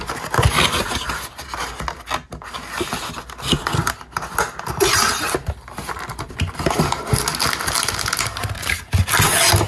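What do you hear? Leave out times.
Cardboard trading-card blaster box being torn open by hand, its flaps and perforations ripping and scraping, with the foil-wrapped card packs inside crinkling as they are pulled out.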